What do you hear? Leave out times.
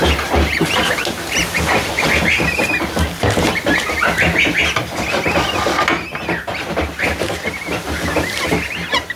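Goslings peeping in a brooder: many short, high calls that rise and fall, with small scattered clicks and scratches.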